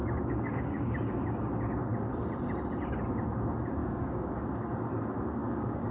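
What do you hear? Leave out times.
Steady low outdoor background rumble.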